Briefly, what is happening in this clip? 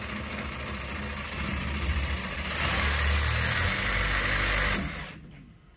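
Milwaukee Super Sawzall reciprocating saw with a carbide metal blade cutting into a rusted black-iron pipe fitting.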